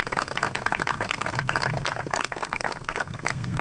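A small group of people clapping, many quick, uneven claps.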